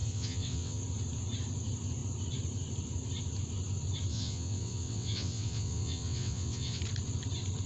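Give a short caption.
Crickets chirring steadily over a low, even rumble from a distant approaching diesel train, the rumble growing slowly louder.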